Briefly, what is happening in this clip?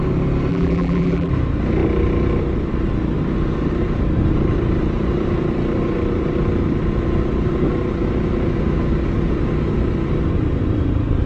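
Motorcycle engine running steadily as the bike is ridden off-road.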